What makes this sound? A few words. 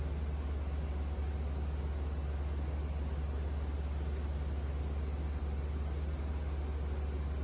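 car engine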